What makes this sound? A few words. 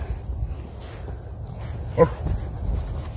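dog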